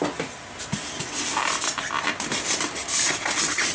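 Hands handling and opening a polystyrene foam packaging insert in a cardboard box: a run of small, irregular knocks, scrapes and rubs, busier from about one and a half seconds in.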